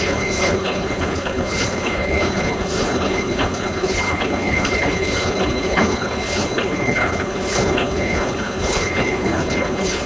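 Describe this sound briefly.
Web-fed label printing machine with UV, lamination and die-cutting units running: a steady mechanical hum with a constant high whine.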